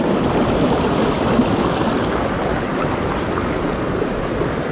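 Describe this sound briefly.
Shallow rocky stream rushing steadily over stones.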